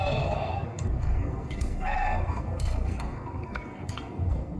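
Metal chopsticks and spoons clinking against bowls and plates while eating, with several sharp clinks scattered through. There are two short wordless voice sounds, one at the start and one about two seconds in.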